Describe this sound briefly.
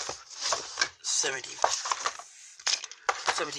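Hardback books handled along a packed shelf: a quick run of clacks and rustles as the hard covers knock and slide against each other.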